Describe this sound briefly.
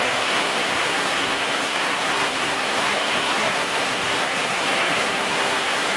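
Heavy rain falling on garden foliage and ground: a loud, even hiss that holds steady throughout.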